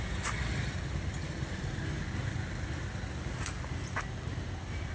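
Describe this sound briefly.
Steady low outdoor background rumble.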